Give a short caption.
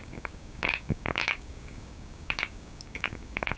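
Long fingernails tapping and clicking on a bone animal jaw and its teeth.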